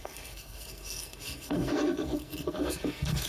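A small gift being packed into an organza drawstring bag: quiet at first, then a sharp knock about halfway through, followed by rustling and light clicks as the bag is handled.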